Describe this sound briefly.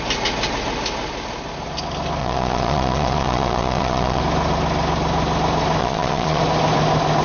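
A vehicle's engine idling.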